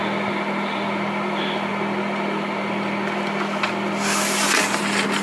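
Steady low hum of room noise, with one sharp plastic clack a little before the end as a VHS tape case is handled.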